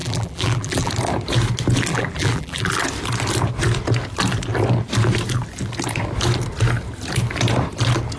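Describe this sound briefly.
Hands squeezing and kneading slime in a bowl.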